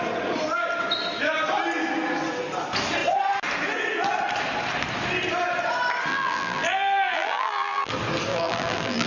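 Live sound of a basketball game in a large gym: a ball bouncing on the hardwood court, sneakers squeaking in short pitched squeals, and players' voices echoing in the hall.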